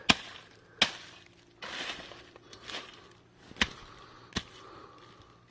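Chopping strokes cutting down clumps of grassy weeds: four sharp, irregularly spaced strikes, with rustling of the cut plants between them.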